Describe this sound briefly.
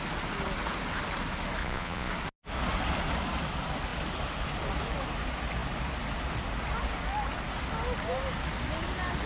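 Fountain jets splashing steadily into a stone pool, with a crowd's voices chattering in the background.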